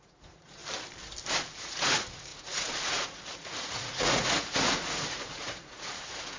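A pack of Bowman Draft Sapphire baseball cards being opened and the cards handled: a run of crinkling rustles, then two sharp snaps of cards about four and five seconds in.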